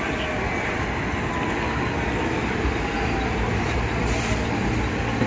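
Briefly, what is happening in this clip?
New York City subway train slowing as it pulls into the station: a steady rumble of wheels on rails with a faint electric motor whine that falls slowly in pitch as it decelerates.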